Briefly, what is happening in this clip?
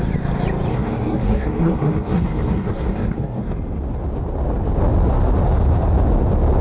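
Honda motorcycle engine running steadily while riding, with road and wind noise.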